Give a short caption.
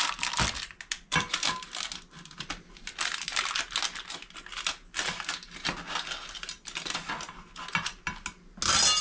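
A pie server scraping and crunching through a baked cheese-and-egg pie, with the baking paper lining the tin crinkling.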